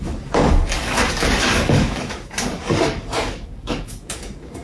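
Metal soft-close drawer slide being worked by hand: a sharp knock about half a second in, then a run of light metallic clicks and knocks that fade out, with a few faint ticks near the end.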